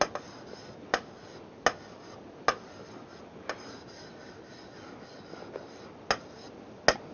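Marker pen writing on a whiteboard: faint squeaky strokes with about seven sharp taps at irregular intervals as the tip meets the board.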